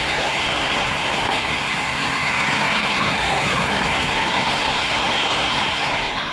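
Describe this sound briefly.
Food processor running continuously, grinding dry, freezer-hardened kunafa (shredded kataifi dough) into fine crumbs.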